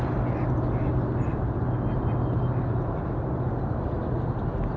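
Steady outdoor background noise with a constant low hum, and a few faint bird calls.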